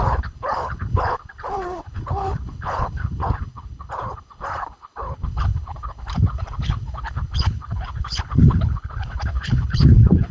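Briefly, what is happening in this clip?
Chukar partridges calling.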